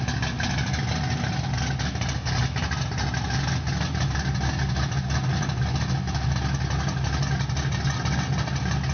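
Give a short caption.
421-cubic-inch stroker LS V8 in a 1975 Buick LeSabre, running at a steady, loud idle with a deep exhaust note.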